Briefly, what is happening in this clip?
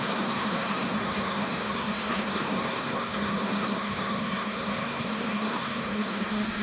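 Tap water running steadily into a container as it fills, a continuous rushing with a low hum beneath it.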